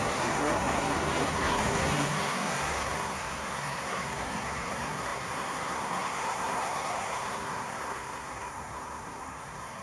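Surf and wind noise on the microphone at a rocky seashore, a steady rushing hiss, with a low steady hum joining in about one and a half seconds in.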